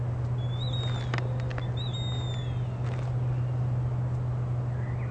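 Two high, whistled bird-like calls about a second apart, each rising briefly and then sliding down, with a lower call near the end. A few sharp clicks fall between them, and a steady low hum runs underneath.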